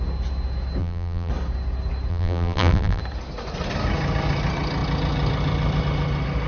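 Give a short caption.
JCB 3DX backhoe loader's diesel engine running steadily.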